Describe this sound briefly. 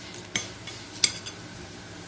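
Two metal forks tossing salad leaves in a glass bowl, clinking sharply a few times, over a low steady hum.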